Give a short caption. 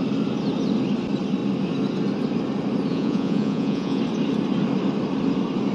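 Outdoor background: a steady low hum with faint, scattered bird chirps over it.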